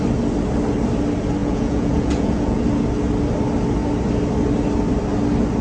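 Steady mechanical hum over an even rushing noise from running kitchen machinery, unchanging throughout, with one light tap about two seconds in.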